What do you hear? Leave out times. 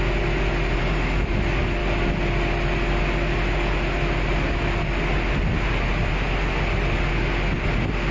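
Wind buffeting the microphone over the steady drone of a boat's engine, with the wash of the sea beneath.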